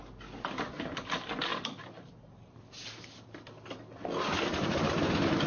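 A few light clicks and knocks of handling, then about two-thirds of the way through a petrol lawnmower engine starts and runs steadily. This is a test run after its aftermarket governor springs were stretched to ease their tension, because it had been running too fast.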